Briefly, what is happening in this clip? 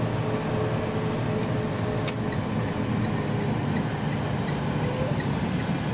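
Inside the cab of a Rosenbauer fire truck under way.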